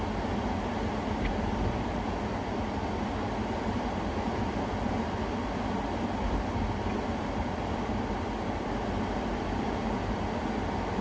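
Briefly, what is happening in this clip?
Steady low rumble of a moving vehicle.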